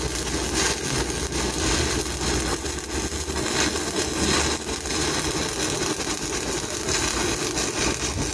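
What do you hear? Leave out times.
Shielded metal arc (stick) welding with a 1/8-inch E7018 electrode at about 100 amps on a vertical steel plate: the arc gives a steady, even crackle as the rod is weaved in a zigzag.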